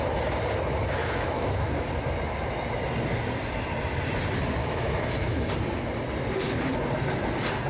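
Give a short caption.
Container wagons of an intermodal freight train rolling past close by: a loud, steady rumble of steel wheels on the rails.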